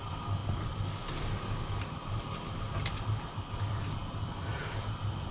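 Gas hob burner flame burning with a soft, fluttering low rumble, as jute rope is drawn through it to singe off the fuzz; a few faint ticks of rope against the glove and pan support.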